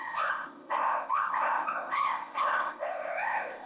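A puppy yelping and yapping in a quick run of short, high-pitched calls, about two to three a second.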